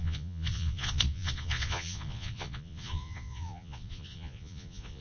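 A kitten meows once about three seconds in, a short call that rises and falls in pitch. Around it come small crinkling clicks of a plastic wet-food pouch being squeezed, over a low steady hum.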